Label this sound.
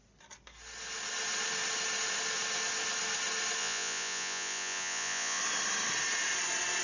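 drill press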